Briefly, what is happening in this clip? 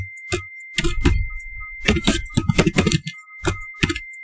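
Computer keyboard being typed on: irregular runs of keystroke clicks with short pauses between them, as HTML code is entered into a text editor.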